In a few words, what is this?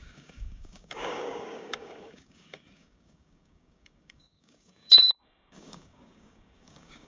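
rifle shot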